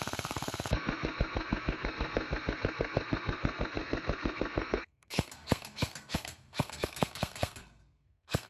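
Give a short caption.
Airsoft SMG firing on full auto: a short burst.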